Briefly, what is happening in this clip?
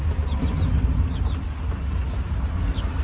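Chicks (young chickens) peeping in short high chirps, in little runs of two to four, repeated over and over as they feed together, over a low steady rumble.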